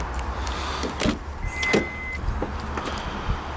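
Honda S2000's door being opened: a latch click, then a louder clunk about one and a half seconds in with a brief high steady tone, over a low steady hum.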